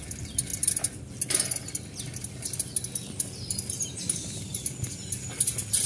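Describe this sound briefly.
Outdoor street ambience: irregular light clicks and scuffs, with a few faint chirps of small birds and a low steady rumble underneath.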